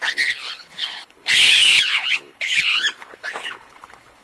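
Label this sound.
baboon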